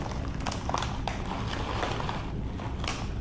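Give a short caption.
Clear plastic snack bag crinkling as honey roasted peanuts are poured out of it onto a paper towel, with irregular sharp clicks and rustles of the nuts and bag.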